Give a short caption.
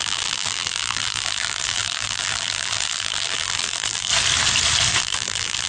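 Bacon sizzling in a small camping frying pan over an alcohol stove, with occasional light clicks of metal tongs turning the strips.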